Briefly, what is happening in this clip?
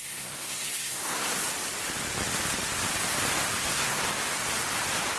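A steady rushing hiss of broad noise.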